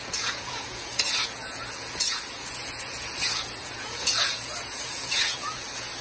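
Shrimp frying in a hot pan with a steady sizzle, stirred with a spoon that scrapes the pan about once a second.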